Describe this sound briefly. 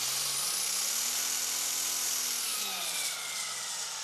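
A turbocharged International pulling tractor running at full throttle on a pull, with a loud turbo whine over the engine.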